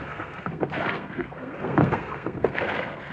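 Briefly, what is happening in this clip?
Sea Scouts whaler rowed fairly fast with three pairs of oars: oar strokes knocking and splashing in a steady, regular rhythm.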